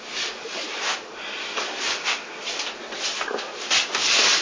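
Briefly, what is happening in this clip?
Forearms and hands rubbing and slapping against each other during Wing Chun sticky-hands (chi sao) drilling: a continuous run of quick, irregular brushing swishes and light slaps.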